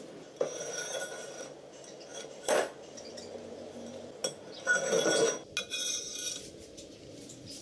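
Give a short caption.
A steel scriber scratching and clicking on a steel plate.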